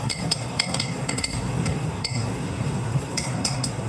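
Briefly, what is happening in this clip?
Onion, garlic and tomato masala sizzling steadily as it fries in oil in an aluminium pot.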